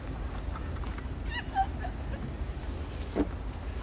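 Steady low background rumble, with one brief high-pitched call about one and a half seconds in.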